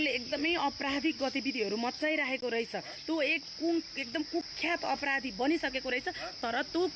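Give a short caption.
A woman talking continuously, with a steady high chirring of insects underneath.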